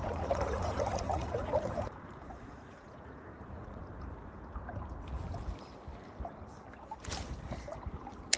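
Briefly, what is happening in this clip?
Shallow river water rushing and splashing, with a few sharp clicks.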